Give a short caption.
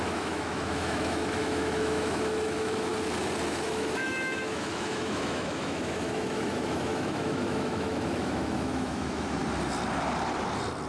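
A heavy truck working up a hill, its engine running steadily under load.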